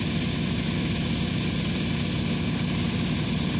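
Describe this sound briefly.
Lindner transporter's engine driving a lobe pump that feeds a liquid-manure jet gun, running steadily at working revs with a hiss from the jet.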